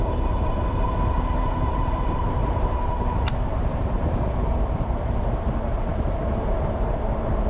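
Riding an Ariel Rider Grizzly electric bike: steady wind rumble on the microphone with a steady electric motor whine. The whine fades out about three and a half seconds in, where a single click sounds.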